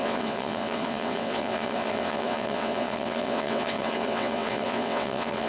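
Electric sewing machine running steadily, stitching a seam through fabric. A fast, even needle rhythm rides over a steady motor hum.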